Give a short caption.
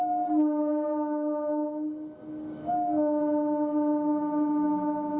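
Eastern Railway EMU suburban train's horn.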